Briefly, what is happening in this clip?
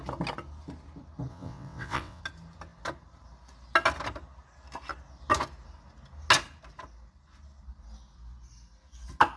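Pieces of sawn firewood offcuts knocking and clattering against one another as they are handled, in irregular sharp wooden knocks, some in quick clusters, over a faint low hum.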